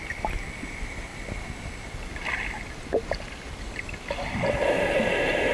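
Underwater sound picked up through a waterproof camera: low water noise with a faint steady high whine and a few sharp clicks, swelling into a louder rushing hiss for the last couple of seconds.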